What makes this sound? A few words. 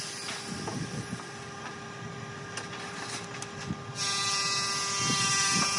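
wooden boards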